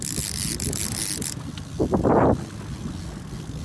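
Line-counter trolling reel being cranked as a fish is brought to the net, its mechanism clicking over wind and choppy water. A short, loud rush of noise comes a little over two seconds in.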